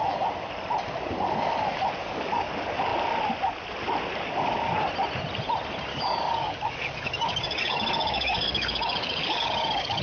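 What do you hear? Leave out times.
Elephants splashing and sloshing in a waterhole, with a few short, sharper splashes.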